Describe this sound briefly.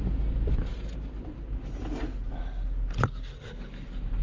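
Low, steady rumble of a truck's idling engine heard from inside the cab.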